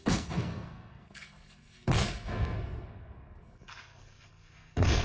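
No. 4 firecrackers exploding: three loud sharp bangs, the second about two seconds after the first and the third about three seconds later, each echoing for about a second.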